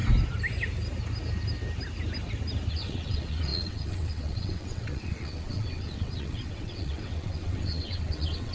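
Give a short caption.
Near-quiet outdoor ambience: faint, scattered bird calls and chirps over a low wind rumble.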